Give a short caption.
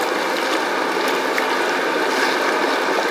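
Boat engine running with a steady hum, with water washing around the hull.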